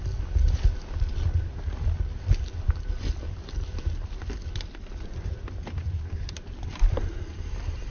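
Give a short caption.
Wind rumbling on the microphone while a mountain bike rolls down a rough trail, with scattered rattles and clicks from the bike and tyres.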